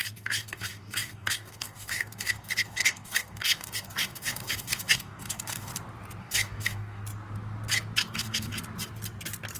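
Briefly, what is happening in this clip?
Ratchet wrench clicking in quick runs with short pauses as the bolts of a scooter's final-drive gear-case cover are undone.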